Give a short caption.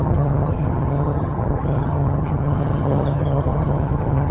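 Songbirds chirping and trilling over a steady low rumble.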